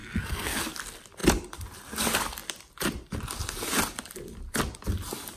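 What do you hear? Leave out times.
Hands squishing, kneading and stretching a large mass of slime mixed with clay and glitter, making irregular sticky clicks, pops and crackles.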